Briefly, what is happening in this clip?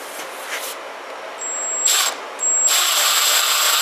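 Cordless drill turning a screw extractor (easy out) to back out a headless float-bowl screw on a GY6 scooter carburetor. A brief burst comes first.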